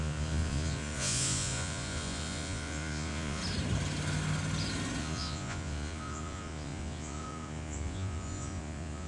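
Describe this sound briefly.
School bus diesel engines running.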